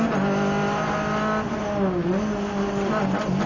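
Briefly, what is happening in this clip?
Renault Clio Group A rally car's engine at hard acceleration, heard from inside the cabin: the revs climb through each gear and drop at every shift.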